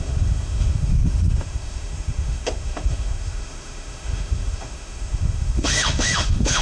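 Low rumble of wind on the microphone. Near the end a bird calls four times in quick succession, each call rising and then falling in pitch.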